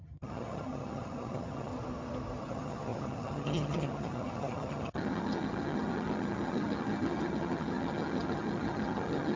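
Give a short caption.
Workshop machinery running steadily in several stretches that start and stop abruptly.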